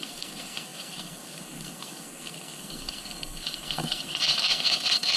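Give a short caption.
Airsoft guns firing: a scatter of sharp, distant clicking shots.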